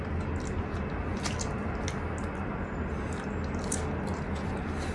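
Close-miked chewing of grilled onion: scattered short wet mouth clicks and smacks over a steady low hum.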